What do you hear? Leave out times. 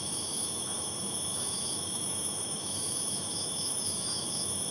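Night insect chorus: several steady high-pitched trills.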